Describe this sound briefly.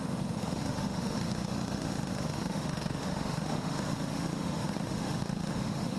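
Racing go-kart engines running hard under way, heard from on board the kart in a close pack of karts: a loud, steady engine drone.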